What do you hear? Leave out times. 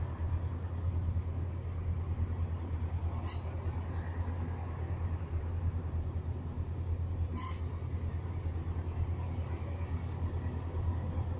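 Chiltern Railways diesel multiple unit moving slowly along the platform, its diesel engines running with a steady low drone.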